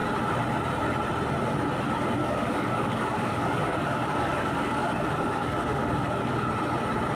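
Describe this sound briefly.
Inside a moving truck's cab on a rough dirt road: steady engine and road noise with a high, even whine.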